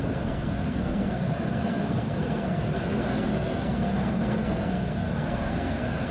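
Several racing go-karts' single-cylinder clone engines running slowly and steadily as a group, a continuous drone, heard inside an arena hall.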